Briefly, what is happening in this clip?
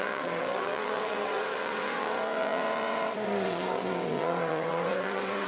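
Suzuki Samurai engine under load in deep mud.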